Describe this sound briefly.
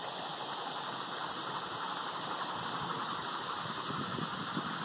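A 5-inch gauge C2 Atlantic live-steam model locomotive hissing steadily with escaping steam as it runs.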